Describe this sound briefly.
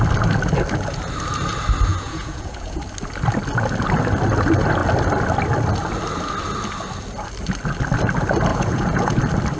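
Scuba diver breathing through a regulator underwater: a hiss on each inhale.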